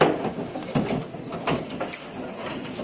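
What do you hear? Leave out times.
Irregular knocks and thuds of roofers tearing off the old asphalt shingles.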